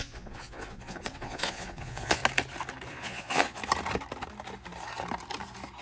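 Plastic blister and cardboard backing card of a die-cast toy car package crinkling and tearing as it is pulled open by hand, a run of irregular sharp crackles.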